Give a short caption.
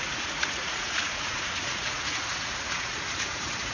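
A fountain of stacked-stone urns, water bubbling from their tops and spilling down their sides into the basins and rocks below, making a steady splashing rush.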